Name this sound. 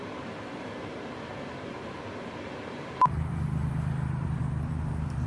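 background noise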